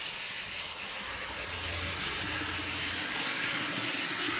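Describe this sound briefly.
HO-scale model train running along its track with a camera riding on it: a steady rushing noise of small wheels on rail, swelling and easing, with a few sharp clicks.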